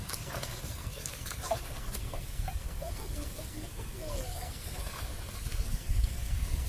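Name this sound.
water splashing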